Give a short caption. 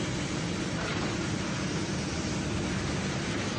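Blister-tray thermoforming machine running.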